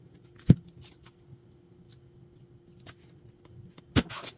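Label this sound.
soap cutting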